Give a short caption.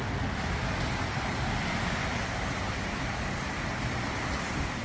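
Steady road traffic rumble, an even low drone and hiss without distinct events.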